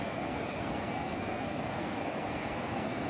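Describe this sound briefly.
Water thundering through the open spillway gates of a large dam and crashing into the churning pool below: a steady, unbroken rush.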